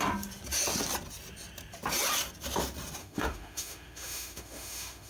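Baltic birch plywood boards being slid, scraped and set against each other on a table saw top while the rabbeted sides are test-fitted. A sharp knock just after the start is the loudest sound, followed by several wood-on-wood scrapes and lighter knocks over the next few seconds.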